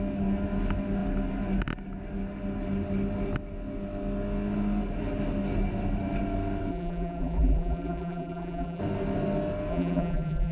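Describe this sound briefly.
Dacia Logan Cup race car's engine running hard under race load, heard from inside the cabin.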